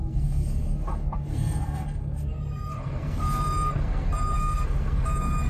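A plow truck's backup alarm starts beeping about halfway through, a steady tone about once a second as the truck reverses, over the low rumble of the truck heard from inside the cab.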